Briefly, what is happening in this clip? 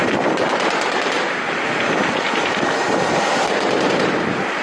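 MK-38 25 mm naval machine gun firing roughly four short bursts of rapid shots, over a steady background rush.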